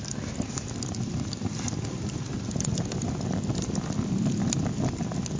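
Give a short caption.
Split-log wood fire burning with open flames: scattered sharp crackles and pops from the logs over a steady low rushing noise. The fire is still flaming and has not yet burned down to embers.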